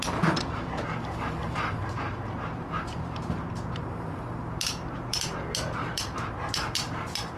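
Pliers clicking and tapping against a piston's wrist-pin retaining clip as the piston is fitted to a Harley-Davidson Evolution engine: scattered sharp metallic clicks, coming quickly one after another in the second half, over a steady low hum.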